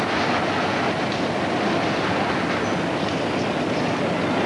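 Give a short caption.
Indistinct voices over a steady outdoor background noise.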